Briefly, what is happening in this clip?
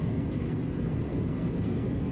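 Inside the cabin of a Boeing 737-700 in descent: the steady rush of airflow and the drone of its CFM56 turbofan engines, heard from a window seat by the wing, with a faint steady whine above.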